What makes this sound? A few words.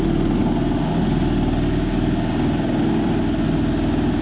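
motor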